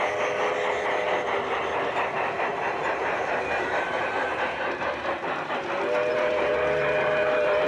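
G-scale model steam trains running on a garden railway, wheels clicking steadily over the track, with a model locomotive's sound-unit chime whistle held until about one and a half seconds in and blown again, long, from about six seconds in.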